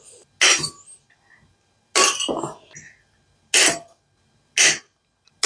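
Metal wire stems of a wire photo holder being snipped through with combination pliers: five sharp snaps about a second apart, the one near the middle trailing off in a brief rattle.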